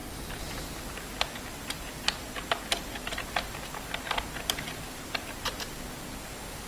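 Typing on a computer keyboard: a run of irregular key clicks that stops about five and a half seconds in.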